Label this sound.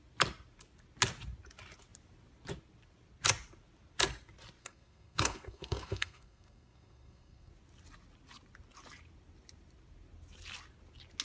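slime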